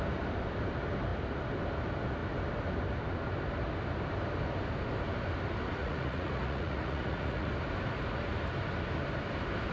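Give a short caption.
Steady drone of engine and airflow inside a small aircraft's cockpit in flight.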